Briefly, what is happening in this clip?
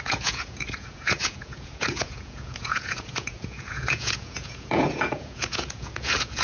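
Thick, sticky slime being squeezed, scraped out of a plastic container and stretched by hand, giving a continuous run of irregular sticky clicks, pops and crackles.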